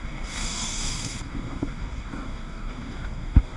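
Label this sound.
fishing reel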